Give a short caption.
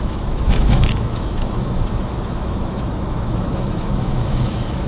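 A car driving along a highway, heard from inside the cabin.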